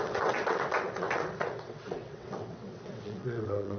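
Audience applauding with quick, dense clapping that dies away about two seconds in, with voices underneath. A man's voice starts faintly near the end.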